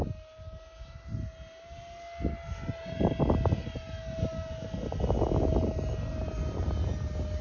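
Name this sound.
RC jet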